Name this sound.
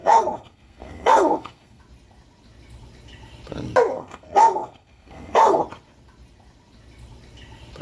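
dog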